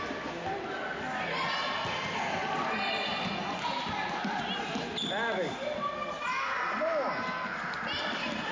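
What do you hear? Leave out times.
A soccer ball being kicked and bouncing on a gym's hardwood floor, with repeated thuds ringing in the large hall, over the steady chatter and calls of children and spectators.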